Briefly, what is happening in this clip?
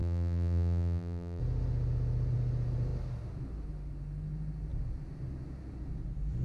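Hummer H2's V8 engine running at low speed, picked up close over the hood with a heavy low rumble.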